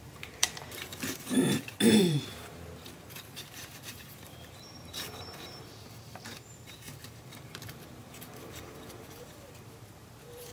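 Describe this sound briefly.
Macramé cord and cocoon beads handled by hand: soft rustling with scattered small clicks.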